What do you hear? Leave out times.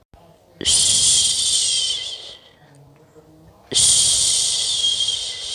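A person shushing to lull a baby to sleep.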